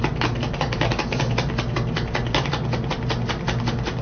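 A deck of tarot cards being shuffled by hand: a quick, irregular run of light card clicks and flicks.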